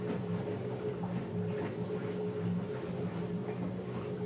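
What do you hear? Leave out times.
LG Direct Drive front-loading washing machine running a wash cycle: the motor hums steadily as the drum turns, with laundry tumbling and splashing softly inside at irregular moments.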